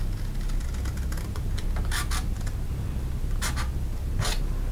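Scissors snipping into a sheet of cardstock: a few separate short cuts in the second half, under a low steady room hum.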